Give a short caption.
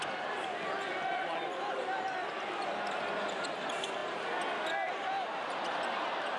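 Live basketball play on a hardwood court: a ball bouncing, with a few sharp clicks, over the steady chatter of a large arena crowd.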